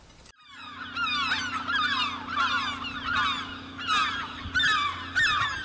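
A large flock of birds calling over one another, starting suddenly about half a second in, with a steady low hum beneath.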